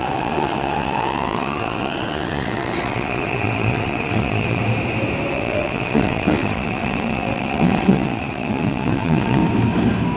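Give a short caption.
Toei 5500-series subway train starting away from a station.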